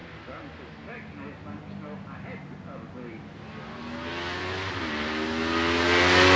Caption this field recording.
barry sheene classic 2009 ... race ... one point stereo mic to minidisk ...